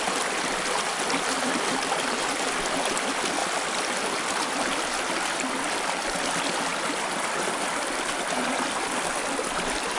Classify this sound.
Soundscapes > Nature